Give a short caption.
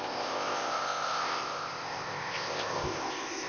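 Chainsaw running loudly, its pitch rising and falling as it is revved.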